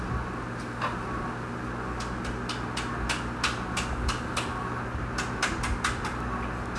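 Steady hum of a car cabin while driving, engine and road noise, with a dozen or so light ticks at uneven intervals.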